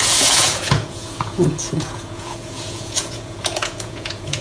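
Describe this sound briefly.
Baking paper crinkling and rustling as pastry dough is peeled off it.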